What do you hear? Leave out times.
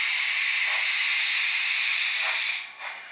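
Steam locomotive sounds from an ESU LokSound decoder in a REE Modeles 231 PLM Pacific model.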